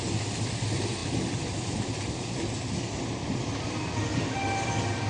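Tobu 20000 series electric commuter train running along the platform as it pulls into the station, with a steady rumble of its wheels on the rails. Faint steady high tones join in near the end.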